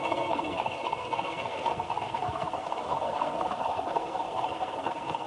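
Steam locomotive exhaust running steadily, with a few short knocks near the end.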